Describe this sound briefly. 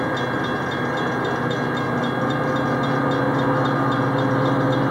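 Metra diesel commuter train passing.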